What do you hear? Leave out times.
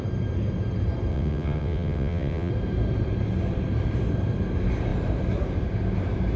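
PATH Kawasaki PA-5 subway train pulling out of an underground station, with a steady motor whine.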